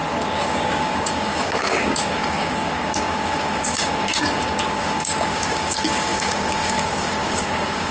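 Wet mouth sounds of a man eating chicken curry and rice with his hand: chewing, with a few sharp lip smacks and squelches, a cluster of them about one and a half seconds in and more scattered after, as he sucks and licks the curry from his fingers. A faint steady hum runs underneath.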